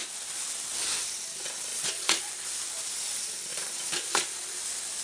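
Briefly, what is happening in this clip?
Lego Technic jumping machine: a small electric motor whirring steadily through plastic gears.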